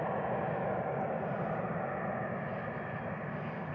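Twin Williams FJ44-4A turbofan engines of a Pilatus PC-24 business jet climbing away after take-off: a steady, even jet noise that slowly fades as the aircraft recedes.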